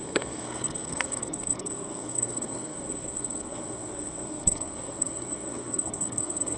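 Light scattered ticking, scratching and rustling as a kitten plays with a wand toy on a quilted blanket, with one sharper knock a little past the middle, over a steady hiss and a thin high whine.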